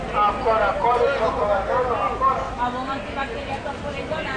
Speech > Conversation / Crowd
Vendedores mercado centro historico San Salvador
Vocal and ambient sound. Different street vendors offering chocobanano and other local products in the dissapeared market in the historic centre of San Salvador.
el, salvador, recording, ambient, san, field, central, street, america, vendors